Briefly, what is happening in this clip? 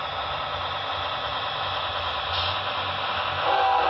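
Sound-equipped model CSX diesel locomotive playing its engine sound through a small onboard speaker: a steady, hissy running sound that grows a little louder as it approaches.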